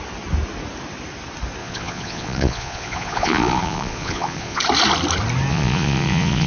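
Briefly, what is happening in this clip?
A hooked catfish thrashing at the water's surface beside a landing net, giving several short splashes.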